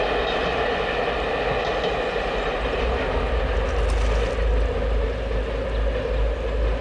Manha ao pe do rio em Nagozelo do Douro. Mapa Sonoro do Rio Douro. Morning soundscape in Nagozelo do Douro, Portugal. Douro River Sound Map.